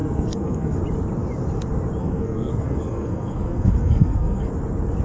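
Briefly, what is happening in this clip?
Wind buffeting the microphone as a low rumble, with a faint steady buzz of bees flying about and a few small high chirps.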